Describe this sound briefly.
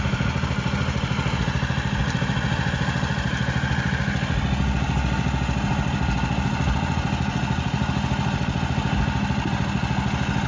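Small engine-driven water pump running steadily at an even speed, draining the pond.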